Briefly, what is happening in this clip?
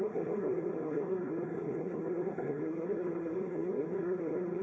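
Steady cabin roar of a Boeing 777-200's GE90 turbofan engines and rushing air during the climb after takeoff, heard inside the cabin beside the wing, with a few faint steady whining tones above the roar.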